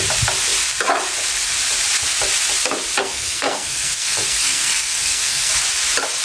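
Shredded cabbage, carrot and capsicum frying lightly in hot oil in a metal pan, a steady sizzling hiss, while a metal ladle tosses and scrapes through it with irregular clinks.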